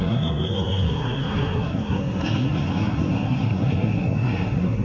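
Jet airliner engines: a steady low rumble with a thin high whine that slowly falls in pitch.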